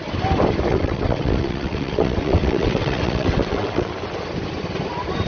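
Low, steady rumble of road traffic with motorbike engines, with faint scattered sounds above it.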